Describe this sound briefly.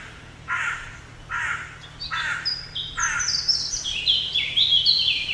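Birds singing.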